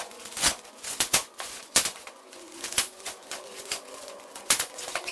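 Scissors snipping and cutting along the seam of a styrofoam box, with hands handling the foam: a run of irregular sharp clicks and snips.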